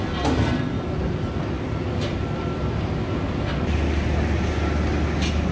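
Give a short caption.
Workshop machinery running with a steady hum, broken by five or six sharp metallic clanks from steel spring leaves and tools being handled.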